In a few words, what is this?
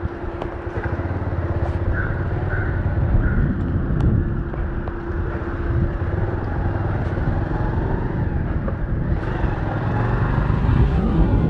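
wind noise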